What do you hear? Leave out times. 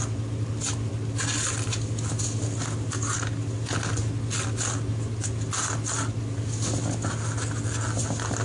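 Cat batting and pawing plastic iced tea cap rings about the floor of a cardboard box: irregular light scratches, taps and clicks of claws and plastic rings on cardboard.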